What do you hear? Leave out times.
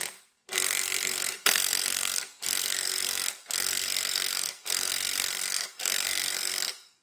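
Cordless impact wrench hammering as it runs down the threaded rods of a clamp-type coil spring compressor on a strut, compressing the spring to take the load off so the strut can be taken apart. A few short blips.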